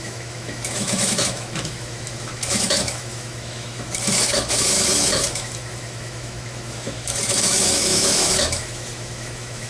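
Industrial sewing machine stitching in short runs over a steady motor hum. The two longest and loudest runs come around four and seven seconds in.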